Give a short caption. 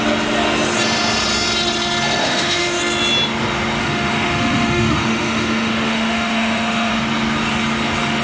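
CNC router spindle milling a brass plate with a small end mill.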